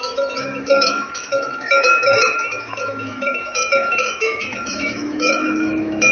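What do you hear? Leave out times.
Sheep bells clanking irregularly as the flock grazes, a jumble of ringing metallic strikes throughout.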